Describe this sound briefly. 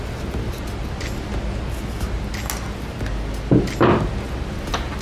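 Hands handling a clear ornament and its holly sprig on a tabletop: scattered light clicks and taps over a steady room hum.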